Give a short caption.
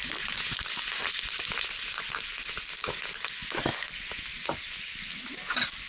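Food sizzling as it fries in hot oil in a pan, stirred with frequent scraping clicks.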